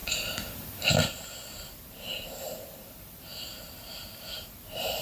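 A man breathing quietly between sentences, with one short sharp click about a second in.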